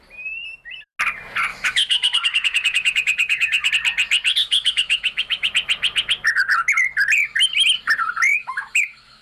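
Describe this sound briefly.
White-rumped shama (murai batu) singing loudly: long runs of very fast, rattling repeated notes, broken by short gaps and by brief phrases of quick, varied whistled notes.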